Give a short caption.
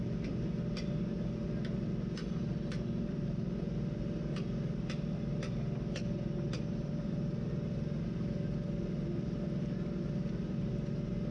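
Engine running with a steady drone, with scattered sharp clicks and knocks as concrete trench blocks are handled and set down.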